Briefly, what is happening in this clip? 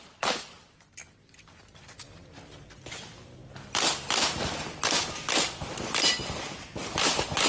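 Rapid handgun shots, mostly in quick pairs, in a competition string of fire.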